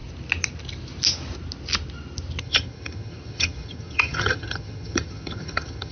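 Clear slime being worked out of a thin clear plastic tub by hand: irregular sharp clicks and small pops, the loudest about half a second in and again about three and a half seconds in.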